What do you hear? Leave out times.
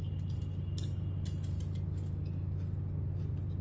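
Close-up mouth sounds of someone eating beef biryani by hand: wet chewing, with many quick mouth clicks and lip smacks, over a steady low hum that is louder than the eating.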